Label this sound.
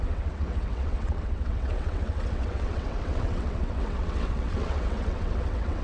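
waves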